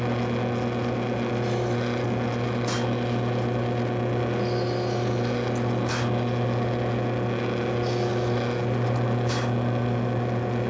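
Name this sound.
drill press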